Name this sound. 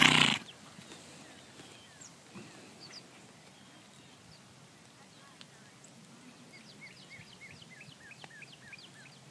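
birds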